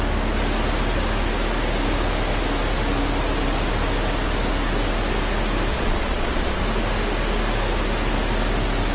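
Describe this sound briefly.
Steady interior cabin noise of an MBTA New Flyer 1200-series diesel-electric hybrid bus under way: an even rumble and hiss of the moving bus, with a faint steady hum.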